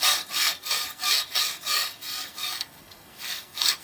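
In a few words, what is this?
bow saw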